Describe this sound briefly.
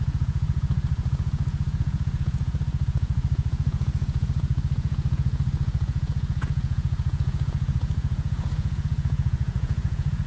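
Beta Alp 200's single-cylinder four-stroke engine idling steadily, an even low pulsing.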